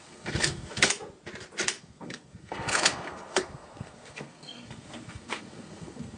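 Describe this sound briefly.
Type 99 bolt-action rifle (7.7 mm Arisaka) fired several times.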